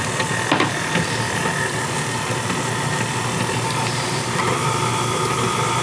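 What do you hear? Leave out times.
Electric tilt-head stand mixer running steadily, beating a thick cookie dough.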